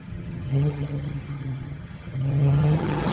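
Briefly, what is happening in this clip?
BMW 335i's N55 turbocharged 3.0-litre straight-six with a BMW Performance Exhaust, heard from inside the cabin while driving.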